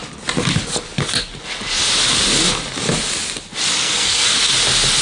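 A fabric carry case scraping and rustling against cardboard as it is slid out of a long cardboard box, with a few sharp knocks and clicks in between.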